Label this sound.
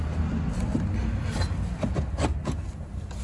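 door jamb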